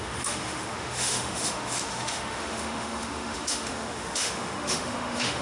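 Workshop room tone with a steady low hum, broken by a few scattered light knocks and clicks from handling and moving about.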